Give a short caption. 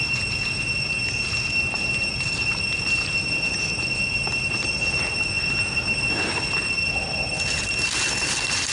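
A steady, high, droning insect call with a fainter overtone above it, under a few soft crackles as a fresh leaf is folded around raw meat in the hands.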